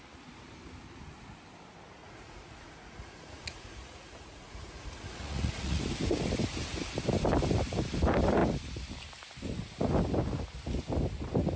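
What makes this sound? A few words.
wind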